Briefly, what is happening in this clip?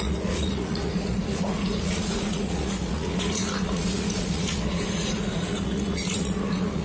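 Metal fork and spoon clinking and scraping against a glass bowl of noodles, with scattered sharp clinks.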